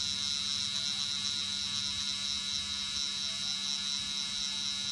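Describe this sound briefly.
Permanent-makeup tattoo pen running with a steady high-pitched buzz.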